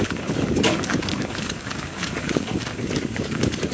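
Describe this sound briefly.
Hooves of a pair of harnessed donkeys clip-clopping on a gravel road, over the crunch and rumble of the cart's wheels on the gravel.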